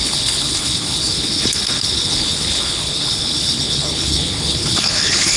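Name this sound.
insect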